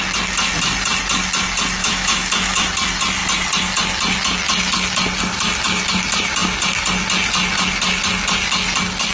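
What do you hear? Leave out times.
Small puffed-snack food extruder running: a steady motor hum under a rapid, even popping as puffed corn snacks are shot out of the die.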